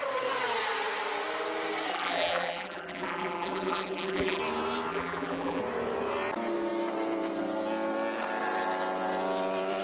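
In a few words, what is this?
motorcycle engine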